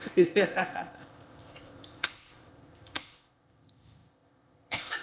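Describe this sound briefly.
A man laughing.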